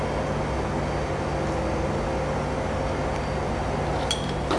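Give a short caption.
Metal spoons clinking and scraping against small ceramic sauce dishes and a bowl, a few scattered clinks with two busier clusters, over a steady low hum.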